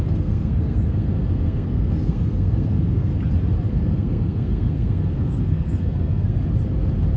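Jet airliner cabin noise on approach for landing: a steady, loud low rumble of engines and rushing air, heard from a window seat inside the cabin.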